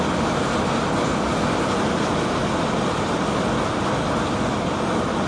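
A steady rushing noise, strongest in the low and middle range, with no distinct events.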